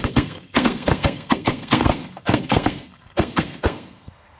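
Volley of shotgun fire from several hunters shooting at a flock of geese: many sharp blasts in quick, overlapping succession for about four seconds, then stopping.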